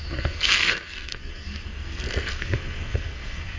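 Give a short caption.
Wind rumbling on the microphone of a powerboat running hard through rough, choppy seas.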